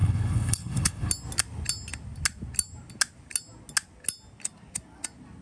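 Zippo lighter's hinged lid being flicked open and snapped shut over and over: a quick run of sharp metallic clicks with a bright ring, about three or four a second, stopping a little after five seconds in. A low rumble of handling comes before the clicks.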